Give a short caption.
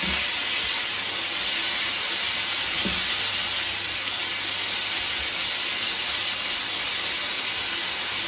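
Sliced red onion and bell peppers sizzling steadily in a hot frying pan as they are turned with metal tongs.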